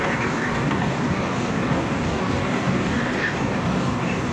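Steady rumbling noise of a small kiddie train ride running along its track, heard from aboard a moving car.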